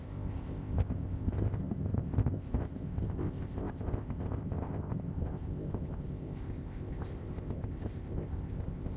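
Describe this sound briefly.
Wind buffeting the microphone of a moving motorbike, a steady loud rush, with a faint engine note drifting slightly in pitch beneath it.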